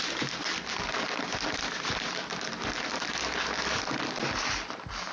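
Wrapping paper crinkling and rustling under hands pressing and rolling a paper-wrapped present on a table; it dies down near the end.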